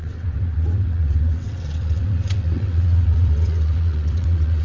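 A low, unsteady rumble that swells about half a second in, with a faint click about two and a half seconds in.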